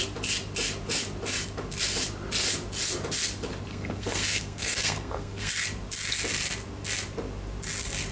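Executive Shaving Claymore safety razor with a Feather Pro Guard blade scraping through lather and light stubble on the neck. It makes a run of short strokes, about two a second.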